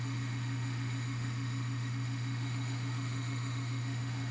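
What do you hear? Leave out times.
Metal lathe running steadily while a high-speed steel tool takes a turning cut along a 12L14 leaded steel bar: a steady low hum from the lathe's motor and drive.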